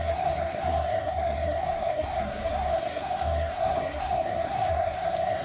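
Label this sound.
siren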